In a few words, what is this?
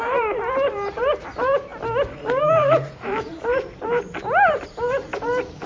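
civet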